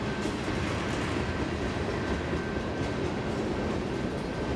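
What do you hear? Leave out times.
BNSF freight train passing close by: a steady, loud rumble of steel wheels rolling on the rail, with a clickety-clack as the wheels of the empty intermodal well cars and tank cars cross the rail joints.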